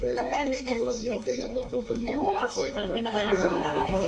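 Several women's voices talking over one another: busy chatter.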